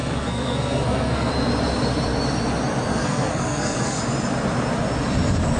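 AgustaWestland AW139 helicopter running on the ground: twin turboshaft engines and turning main rotor, with a high turbine whine that slowly rises in pitch.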